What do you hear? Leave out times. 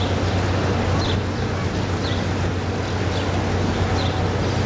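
Steady low hum of an approaching steamship's machinery, slowly growing louder.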